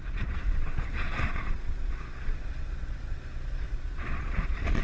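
Steady low drone of a sportfishing boat's engine with wind on the microphone, plus two short hissing rushes, one about a second in and one near the end.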